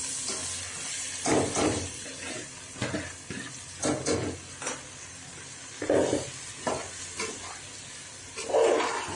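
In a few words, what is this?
stirring pot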